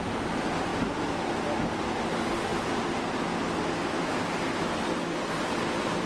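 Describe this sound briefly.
Kawasaki R211A subway train moving slowly through a station, a steady rumble and hum from the train.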